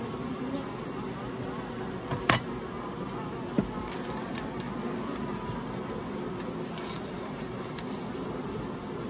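Honeybees buzzing around an open hive, a steady hum. Two short, sharp clicks break it, about two and three and a half seconds in.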